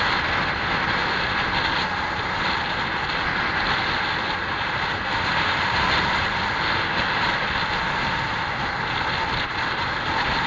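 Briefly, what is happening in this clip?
Honda PCX scooter on the move.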